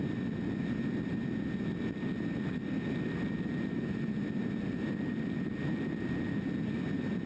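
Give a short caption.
The twin engines and propellers of a radio-controlled Grand Cruiser plane in steady cruising flight, heard from an onboard camera as a continuous low drone mixed with rushing air.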